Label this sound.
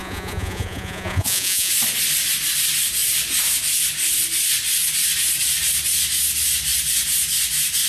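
rubbing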